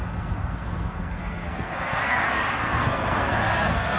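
Low road-traffic rumble, then about halfway through the rising noise of an Embraer E175 regional jet on short final approach, its GE CF34 turbofans getting louder with a thin steady whine.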